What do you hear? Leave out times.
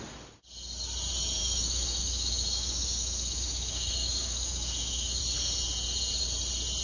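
Jungle ambience of chirping insects and crickets.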